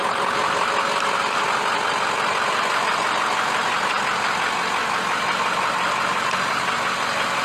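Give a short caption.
Ford F-550 dump truck's engine idling steadily, growing gradually quieter.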